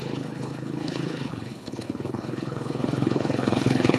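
A small engine running at a steady speed with a fast, even putter. It dips briefly a little under two seconds in, then grows louder.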